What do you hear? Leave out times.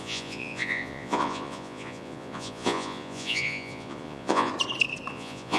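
Tennis rally on a hard court.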